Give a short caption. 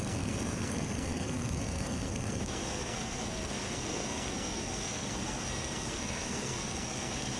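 Steady roar of a C-17 Globemaster's turbofan engines and the rush of air past the open paratroop door, heard from inside the cargo hold.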